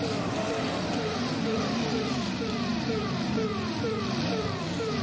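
Demolition-derby pickup truck engines revving hard while the trucks push against each other with wheels spinning in the dirt. The pitch falls and jumps back up about twice a second.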